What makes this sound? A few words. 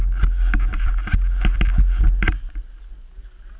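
snowmobile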